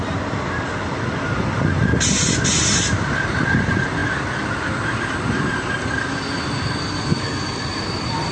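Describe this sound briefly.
Electric locomotive and its train rolling into the station, a steady rumble of wheels on rail.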